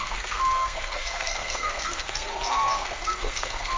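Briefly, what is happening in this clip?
Popping candy crackling: a dense, even stream of tiny pops and snaps, like a fizzing trickle.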